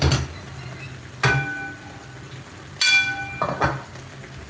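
Metal cookware clanking: two sharp knocks about a second and a half apart, each ringing briefly with the same clear tones, the second the loudest, with a few softer knocks around them.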